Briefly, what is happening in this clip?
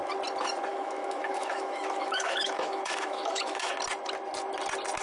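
A small power tool's motor running steadily while the heat-shield bracket bolts are undone.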